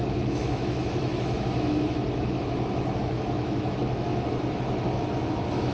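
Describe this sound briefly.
Taichung MRT Green Line electric train running along its track, heard from inside the car as a steady rumble of wheels and motors.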